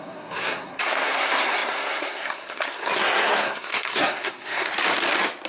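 A bag of dry dog food crinkling and rustling in irregular bursts as it is handled and tipped over a glass storage jar, with kibble pouring into the jar.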